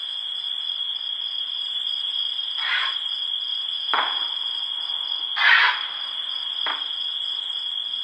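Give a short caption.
Recorded fireworks ambience played by a smart-lighting app: a steady high-pitched trill throughout.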